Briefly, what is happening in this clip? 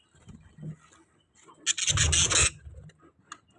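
A flock of budgerigars chirping and chattering in irregular bursts.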